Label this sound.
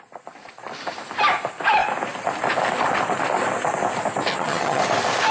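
ambience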